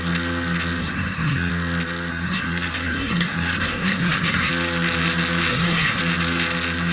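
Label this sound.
tricopter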